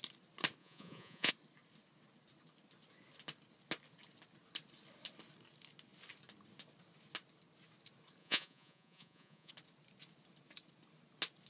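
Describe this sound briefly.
Wood fire crackling, with irregular sharp pops and snaps over a faint hiss.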